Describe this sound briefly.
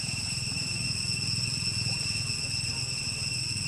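Insects shrilling in one steady, unbroken high drone, over a low steady hum.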